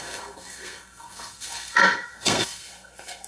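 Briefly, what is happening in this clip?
Wooden spoon stirring a thickening flour dough in an aluminium bowl: repeated scraping strokes against the metal.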